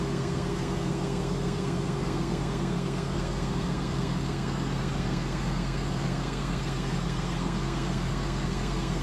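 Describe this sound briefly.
International Harvester 1486 tractor's diesel engine running steadily under load while the grain cart's auger unloads corn into a semi trailer, with a steady hiss over the engine.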